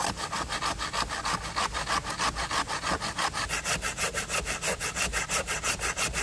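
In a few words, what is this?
hand saw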